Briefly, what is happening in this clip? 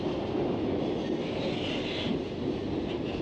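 Loaded container flatcars of a freight train rolling steadily past, their wheels clicking over rail joints and points. The wheels give brief higher screeches a few times.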